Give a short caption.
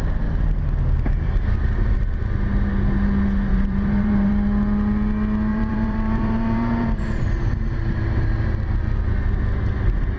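Mazda RX-7 FC's 13B two-rotor rotary engine heard from inside the cabin, pulling hard through the gears on track: the pitch climbs steadily under acceleration and drops abruptly at each gear change or lift, several times, over steady road and tyre rumble.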